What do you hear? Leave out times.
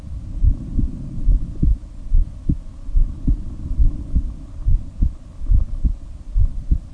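A person's heartbeat recorded close up: a steady run of low, dull thumps, beat after beat.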